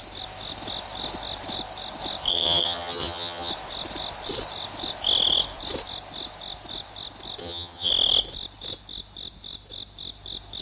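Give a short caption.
Crickets chirping in a rapid, high trill.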